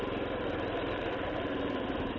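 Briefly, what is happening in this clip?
Small four-stroke cultivator engine powering an IZh motorcycle, running steadily under way on a rough grass track.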